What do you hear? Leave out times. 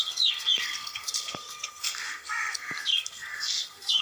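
Birds chirping: a continuous chatter of short, high calls, many sliding downward in pitch and overlapping one another.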